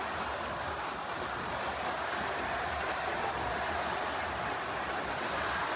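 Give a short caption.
Crowd noise from a packed football stadium: the massed voices of thousands of supporters, steady and dense throughout.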